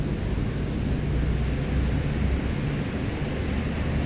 Into the Mettray prison, where children were sequestrated in the past, this is the sound of the chapel. It's not a very good sound as the bell is very enclosed into the tower, but it's important to know that it was the exact sound that children convicts were hearing.